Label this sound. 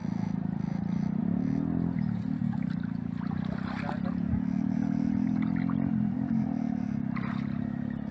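motor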